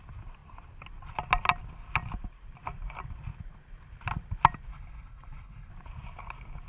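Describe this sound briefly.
Water lapping and slapping close to the microphone, with irregular sharp clicks and splashes.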